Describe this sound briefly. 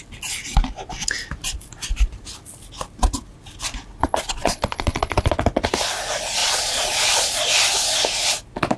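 Gemstone bead bracelets handled close to the microphone, the beads clicking and clacking against each other in quick rattling runs.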